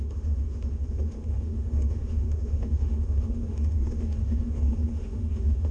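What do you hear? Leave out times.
Mountain bike rolling along a gravel forest road, heard from a camera on the rider or bike: a loud, steady low rumble of tyres on gravel and wind on the microphone.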